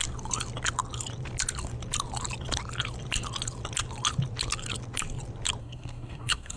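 Open-mouthed chewing of a stick of gum: irregular wet smacking clicks, two or three a second, over a faint steady low hum.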